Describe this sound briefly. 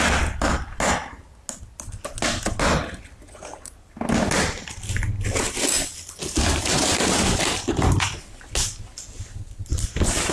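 A cardboard parcel being opened by hand: scissors snipping the string and tape binding, packing tape tearing, cardboard rustling and crinkling, and the box knocking on a hard tiled floor as it is lifted and turned.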